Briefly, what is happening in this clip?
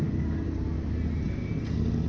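Wind buffeting a ride-mounted camera microphone as a Slingshot reverse-bungee capsule swings and is lowered: a steady low rumble with a faint hum underneath.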